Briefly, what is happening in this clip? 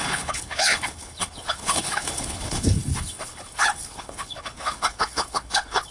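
A flock of hens clucking: a dense, continuous run of quick clucks, with a few louder single calls standing out.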